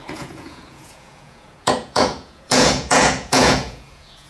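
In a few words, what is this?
hammer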